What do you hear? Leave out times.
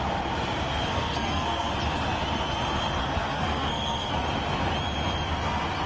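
Basketball game heard from the stands: a steady wash of crowd noise with short high squeaks of players' shoes on the court and a ball bouncing.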